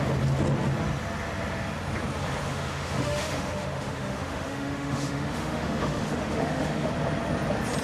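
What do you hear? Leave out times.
Diesel engines of a Hitachi Zaxis 350LCN crawler excavator and a four-axle tipper truck running, the engine note rising and falling as they work.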